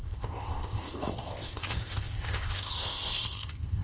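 Spinning reel's drag giving line to a hooked fish that is pulling hard, a brief high-pitched whirr about three seconds in. Under it runs a steady low rumble of wind on the microphone.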